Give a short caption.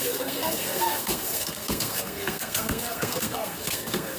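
Heavy cleaver chopping through a large catla carp on a wooden block: sharp, irregular chops throughout, with voices chattering underneath.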